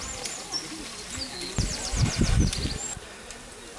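Songbirds singing in short, high trilled phrases, with faint voices in the background; a few loud, low thumps come about one and a half seconds in.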